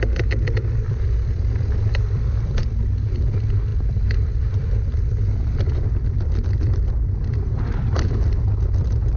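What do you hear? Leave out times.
Wind buffeting the microphone and tyres rolling over dry dirt on a fast mountain bike descent, a steady heavy rumble. Over it, the bike's chain and frame rattle and clack sharply over bumps.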